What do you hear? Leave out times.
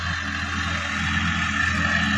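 Sonalika DI-50 RX tractor's diesel engine running steadily under load while tilling, growing louder as it comes closer.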